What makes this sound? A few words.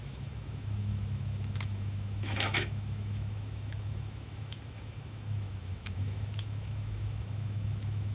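lip balm tube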